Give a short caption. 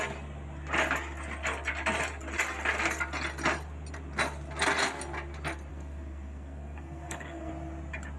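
Compact excavator's diesel engine running steadily while the machine digs.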